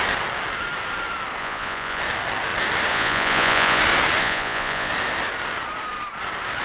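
Loud, steady wind buffeting a helmet-mounted camera's microphone during a parachute descent, with a faint wavering whistle above it and a stronger gust near the end.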